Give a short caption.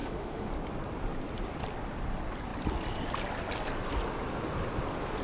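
Shallow creek water splashing and sloshing around the legs of a person wading, over a steady rush of flowing water.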